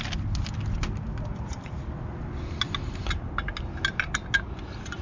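Metal caliper cover clicking and tapping against the brake caliper and its spring clips as it is worked into position by hand, a run of light, sharp metallic clicks from about two and a half seconds in. A brief crinkle of a plastic bag at the very start.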